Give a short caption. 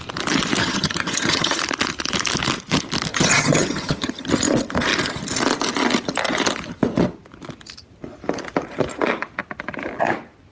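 Thin clear plastic bag being torn open and crinkled, a dense crackling rustle.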